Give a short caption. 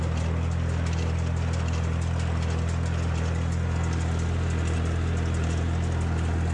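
Massey Ferguson 245 tractor's engine running steadily as it pulls and drives a Massey Ferguson 120 small square baler.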